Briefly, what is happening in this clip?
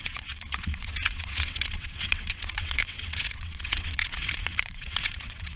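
Wind buffeting the camera microphone with a steady low rumble, while sea spray spatters against the camera housing in many sharp ticks.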